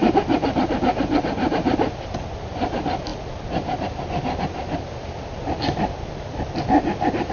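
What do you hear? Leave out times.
Handsaw cutting through a log with quick, even back-and-forth strokes. The strokes come in three runs.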